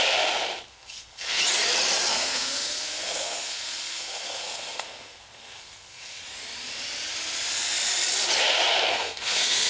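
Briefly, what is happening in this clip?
Traxxas E-Revo RC truck's electric motor whining with tyre noise on asphalt, rising and falling in pitch as it speeds off and back several times.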